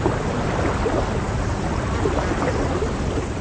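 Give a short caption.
Steady insect chorus with crickets, a continuous high-pitched buzz that holds the same level throughout.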